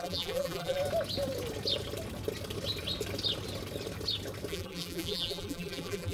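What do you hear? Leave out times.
House sparrows chirping in short, repeated notes over steady trickling water.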